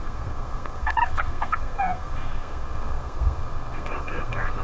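Merriam's wild turkey gobbling: a short burst of calls about half a second in, then a longer gobble from about three and a half seconds in.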